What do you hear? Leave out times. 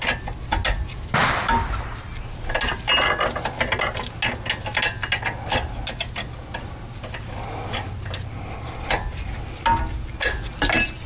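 Metal ticking and clinking from a wrench working a tight castle nut loose on a lower ball joint stud.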